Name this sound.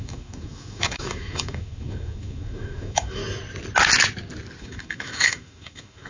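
foil wrapper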